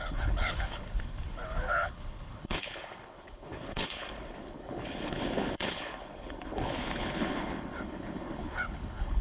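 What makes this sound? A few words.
shotgun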